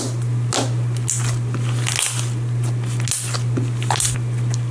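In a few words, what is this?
slime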